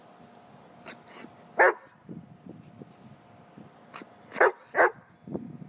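German shepherd barking: three loud, short barks, one about two seconds in and a quick pair near the end, with a few fainter yips between.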